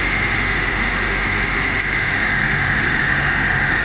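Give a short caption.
IMT 560 tractor's diesel engine running steadily under load while pulling a disc harrow through soil.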